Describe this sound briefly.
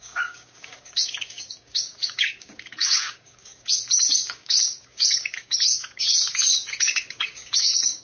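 Pet budgerigars chirping and chattering in short, high calls.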